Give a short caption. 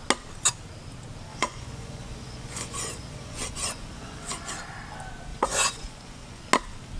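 Steel cleaver chopping squid on a wooden chopping board: a dozen or more sharp knocks at irregular intervals, with short calls that bend in pitch in the background.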